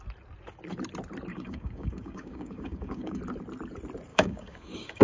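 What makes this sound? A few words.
water pouring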